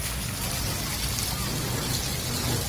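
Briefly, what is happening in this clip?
Small water jets of a stone fountain splashing and trickling, with a steady low rumble underneath.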